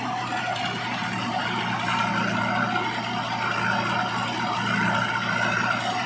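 Mahindra Arjun 555 farm tractor's diesel engine running at a steady, low speed, getting slightly louder from about two seconds in.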